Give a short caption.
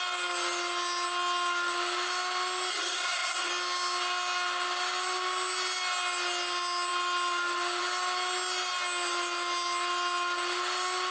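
A homemade copy milling machine at work: a rotary tool's cutter mills a turning wooden wobbler blank. The motor gives a steady high whine that wavers slightly in pitch, over a rasping cutting noise.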